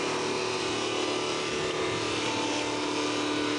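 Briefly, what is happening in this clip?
Electric-motor-driven wood-log sawdust machine running under load, its cutters reducing a log to sawdust. It makes a loud, steady grinding and running noise with a constant hum.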